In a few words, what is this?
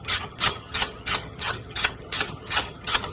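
ratchet wrench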